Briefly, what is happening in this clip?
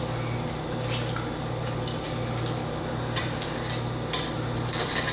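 Metal tongs clicking and scraping against a tabletop grill's wire grate while shrimp are turned.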